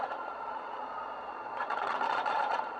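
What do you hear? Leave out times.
Model class 37 locomotive's DCC sound decoder playing the English Electric diesel idling at a standstill, heard through the model's small speaker.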